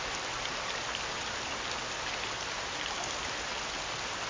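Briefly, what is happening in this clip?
Steady recorded rain soundscape: an even hiss of falling rain with scattered single drops ticking through it.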